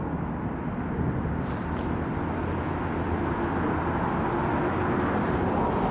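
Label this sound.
vehicle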